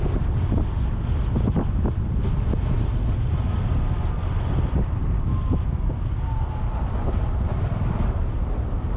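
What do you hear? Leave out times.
Honda Super Cub C125's single-cylinder engine running on the move, under heavy wind noise on the microphone.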